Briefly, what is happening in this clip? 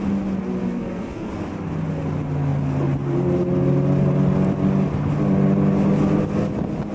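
Car engine heard from inside the cabin at racing pace on a track.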